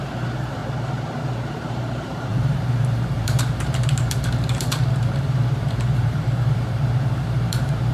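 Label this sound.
keyboard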